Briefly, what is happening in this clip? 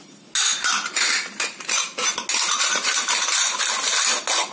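Metal parts of an aluminium chakli press knocking and clinking together as it is handled and its shaping disc is fitted.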